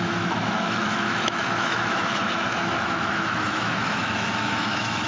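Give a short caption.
Aquacraft Supervee 27 RC boat running at speed.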